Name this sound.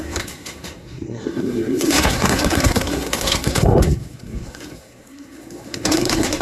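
pigeon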